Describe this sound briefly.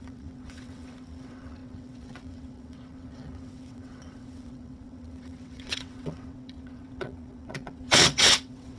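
Scattered clicks and handling noise from work on stubborn screws holding an amplifier in a wooden crate.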